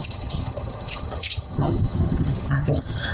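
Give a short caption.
Wheel pizza cutter rolling through a crisp tortilla pizza crust on a wooden board, the crust crackling in a few separate bursts.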